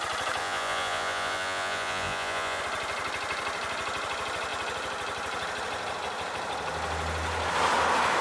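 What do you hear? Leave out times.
Air-cooled single-cylinder engine of a 2012 Honda CBF125 idling steadily.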